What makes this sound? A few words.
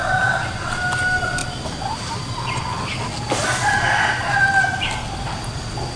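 rooster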